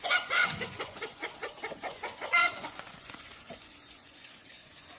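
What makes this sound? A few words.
chicken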